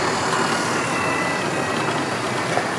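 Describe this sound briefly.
Tri-ang or Lima model train running round the layout.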